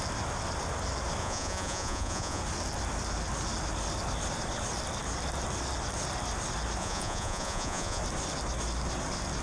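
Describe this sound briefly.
Insects trilling steadily in the background over a low rumble, with no speech.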